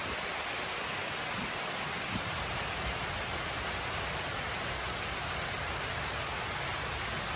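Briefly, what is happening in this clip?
Water sheeting down the tall ribbed wall of the Hines Waterwall fountain and splashing into its basin: a steady, even rush.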